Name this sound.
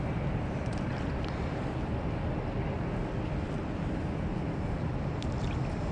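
wind noise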